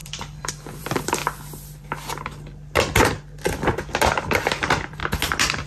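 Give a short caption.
Plastic bag of rice flour crinkling and rustling as it is handled, opened and tipped into a stainless steel bowl, with scattered sharp clicks and a few louder taps.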